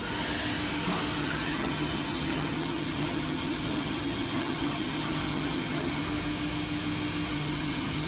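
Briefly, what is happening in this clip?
HAAS TM-3P vertical machining center's spindle and end mill cutting metal, a steady high-pitched whine over a lower hum.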